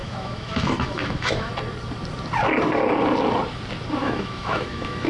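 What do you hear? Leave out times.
Young puppies growling in short rough bursts as they play-fight.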